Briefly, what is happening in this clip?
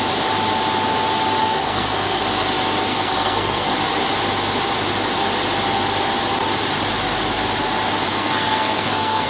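Machinery of a dry pet food extrusion line running.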